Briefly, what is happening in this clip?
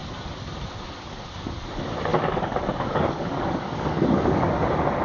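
Thunderstorm: a long roll of thunder over steady rain.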